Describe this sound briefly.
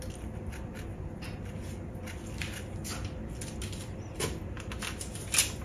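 Scattered light clicks and rustles of fingers picking chopped almonds from a ceramic bowl and dropping them onto cookie dough on parchment paper, over a low steady hum.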